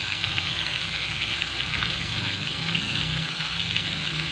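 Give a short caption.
Flour-coated chicken pieces frying in hot oil in a wok.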